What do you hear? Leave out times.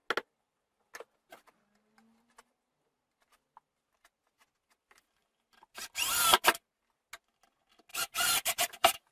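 Plywood parts scraping and rubbing against each other and the bench as the wooden box is positioned and fitted, in a series of short bursts.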